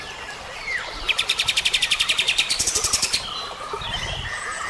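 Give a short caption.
Kapas tembak (olive-winged bulbul) singing its rapid runs of repeated sharp notes in three loud bursts.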